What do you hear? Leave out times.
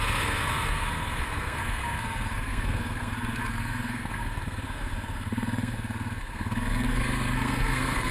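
Quad ATV's engine running under throttle while riding over sand, its pitch rising and falling with speed.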